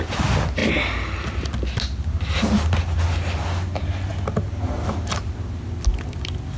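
Fingers squeezing and pressing a glittery jiggly slime, giving soft squishes and a few sharp, scattered clicks.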